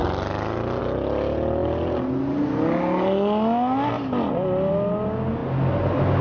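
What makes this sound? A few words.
car engine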